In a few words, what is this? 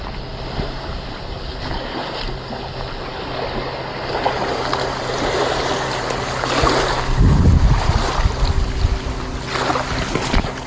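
wind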